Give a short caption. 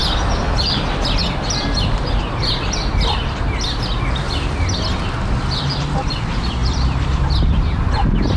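Small birds chirping continuously in the surrounding trees, a dense run of short high chirps at a faint level.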